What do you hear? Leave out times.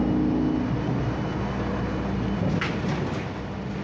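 Cabin sound of a MAN Lion's Classic city bus under way, its CNG engine and Voith DIWA automatic gearbox running.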